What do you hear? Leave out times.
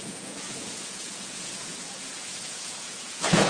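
Heavy rain falling steadily.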